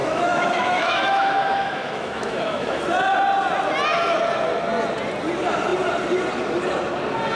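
Many overlapping voices of onlookers and corner coaches shouting and talking at once, with a few loud calls rising and falling in pitch about one and a half and three and a half seconds in.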